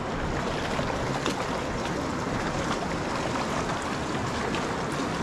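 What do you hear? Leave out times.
Steady rushing of a river's current, with faint small splashes in it.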